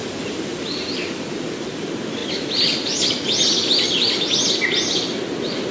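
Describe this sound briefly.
Small birds chirping and singing over a steady, low outdoor background.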